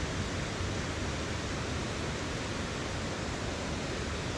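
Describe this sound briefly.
Steady rushing noise of flowing water, without change.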